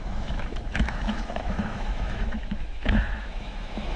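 Whitewater of a broken ocean wave rushing and splashing right at the microphone, with a heavy low rumble and scattered splash clicks.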